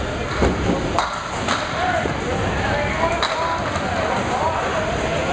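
Busy candlepin bowling alley: a steady hubbub of indistinct voices, broken by two sharp clacks of balls and pins on the lanes, about half a second in and again about three seconds in.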